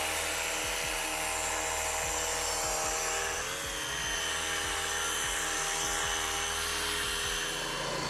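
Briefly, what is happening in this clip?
Lucas Mill swing-blade portable sawmill running: its engine drives the circular blade through a log.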